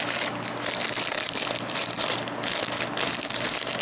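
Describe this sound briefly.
Plastic packaging bag crinkling and rustling as it is handled and cut open with scissors, with scattered clicks and taps from handling.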